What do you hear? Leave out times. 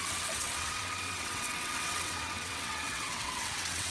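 Factory assembly-line noise: a steady mechanical din with scattered sharp clicks from automatic screwdriving robots and their fixtures.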